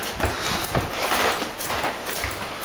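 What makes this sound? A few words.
footsteps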